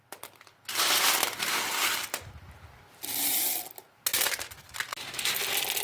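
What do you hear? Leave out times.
Dried pulses (lentils, beans and chickpeas) rattling as they are spread over a metal tray and poured by hand into glass jars: a clatter of many hard grains on metal and glass.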